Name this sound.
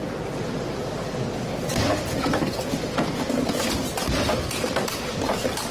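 table tennis ball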